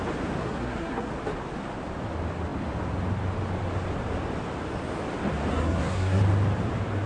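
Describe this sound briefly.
Rushing surf and wake wash from a large sportfishing yacht running in through an inlet, a steady hiss of water that swells as the bow spray nears.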